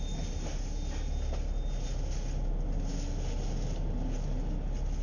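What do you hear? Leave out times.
Bus running, heard from inside the cabin: a steady low engine and road rumble with the body and fittings rattling.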